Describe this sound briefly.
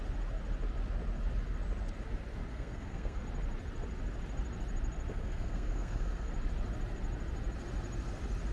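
City street ambience: steady road traffic noise with a strong low rumble.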